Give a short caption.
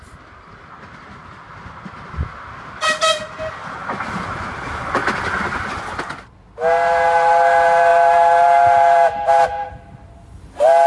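15-inch gauge steam locomotive whistles, sounded in steady, level-pitched blasts: two long blasts separated by a short pip.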